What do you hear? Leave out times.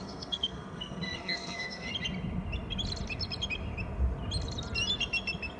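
Bald eagles giving alert calls.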